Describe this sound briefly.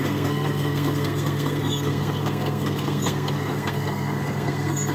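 Caterpillar D6E crawler tractor's diesel engine running steadily under load as it pulls a reversible two-furrow plough through stubble.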